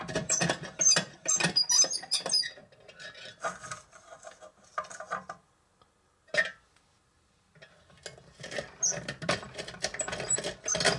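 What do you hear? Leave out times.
Vintage hand-cranked rotary nut chopper grinding pecans.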